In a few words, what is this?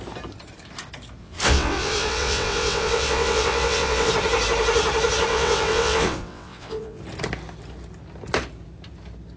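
engine starter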